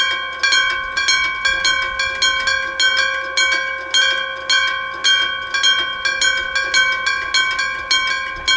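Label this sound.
crossing bell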